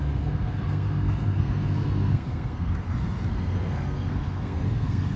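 Street traffic: a motor vehicle's engine runs with a low, steady hum that drops away about two seconds in, over a continuous city traffic noise.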